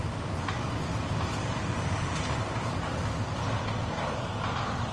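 Demolition crane's diesel engine running steadily as a low rumble, with a few faint knocks.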